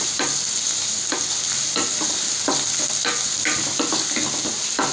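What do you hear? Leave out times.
Crushed garlic sizzling in hot oil in a stainless steel pan on a low flame, being sautéed toward light brown. A wooden spatula stirs it, scraping and tapping against the pan in frequent sharp clicks over a steady sizzle.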